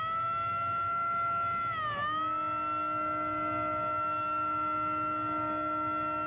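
Boat horns sounding long held blasts: a higher horn rises quickly into a steady note, dips briefly about two seconds in, and a second, deeper horn joins it.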